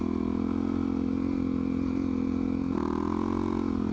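Dual-sport motorcycle engine running at a steady, moderate speed as the bike rolls over a broken, potholed road, heard close from the rider's helmet camera with wind rumble. About three seconds in, the engine note rises briefly, then settles back.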